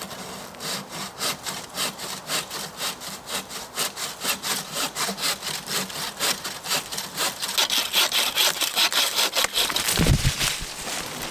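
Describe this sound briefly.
Wooden-framed bucksaw cutting through a small standing tree, with quick, even back-and-forth strokes that grow louder and faster.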